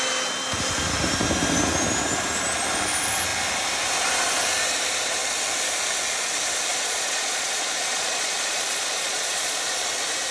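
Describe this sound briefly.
Homemade turbocharger gas turbine spooling up as an electric blower spins its compressor.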